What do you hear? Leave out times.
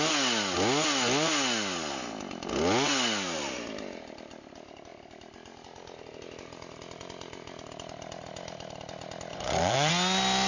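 Husqvarna 445 two-stroke chainsaw being pull-started.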